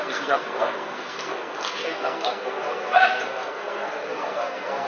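Distant shouts and calls of football players and spectators across an open pitch, with a louder shout about three seconds in.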